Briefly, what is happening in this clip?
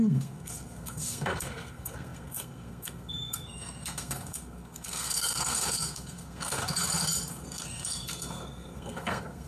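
Dishware being handled at a table: sharp clicks and clinks of a ceramic plate.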